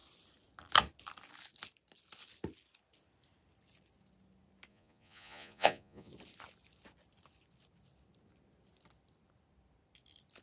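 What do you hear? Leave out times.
Hands squeezing and kneading foam-bead slime and glossy slime: irregular crackling, squishing bursts with short pauses between them, and a couple of sharp clicks.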